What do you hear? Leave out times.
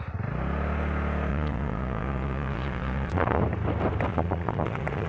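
TVS Ntorq 125 scooter's single-cylinder engine pulling away.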